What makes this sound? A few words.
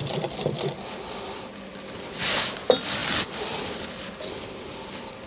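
whisk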